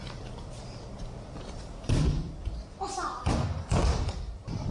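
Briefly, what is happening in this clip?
Children jumping and landing barefoot on foam plyo boxes and gym mats.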